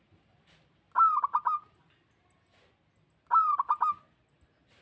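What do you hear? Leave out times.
Zebra dove (perkutut) calling.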